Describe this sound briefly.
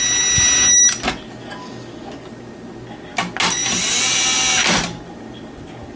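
Cordless drill/driver driving in the screws that mount a circuit board and its metal bracket.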